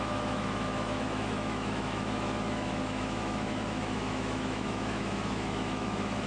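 Muddy floodwater gushing from the open end of a pump discharge hose onto the street, over the steady hum of the running pump. The floodwater is being pumped out.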